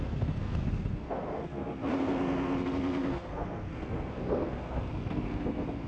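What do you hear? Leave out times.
Dirt bike engine running under the rider, rising and falling in pitch as it revs between gears.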